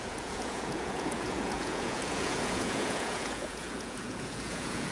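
Rushing noise of sea surf and wind on the microphone, swelling slightly in the middle and easing off.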